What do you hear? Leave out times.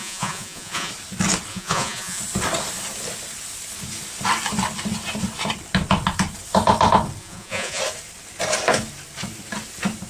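A spatula stirring and scraping a thick besan, sugar and milk mixture around a frying pan, with a soft sizzle from the hot pan as the mixture is cooked down for barfi.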